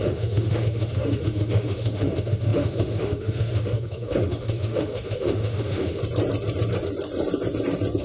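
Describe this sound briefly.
Sewing machine stitching a seam along the zipper of a fabric pouch.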